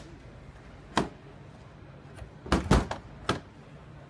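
Latches on a moulded-plastic UNISEG pallet container being snapped shut: a series of sharp separate snaps and knocks, the loudest pair about three seconds in.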